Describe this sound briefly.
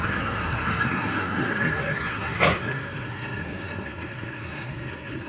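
Hand-held gas torch hissing steadily as its flame heats a refrigerator's filter drier to dry the damp desiccant inside.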